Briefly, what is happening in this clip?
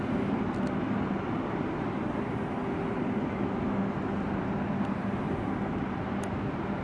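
Motorway traffic noise at a toll plaza.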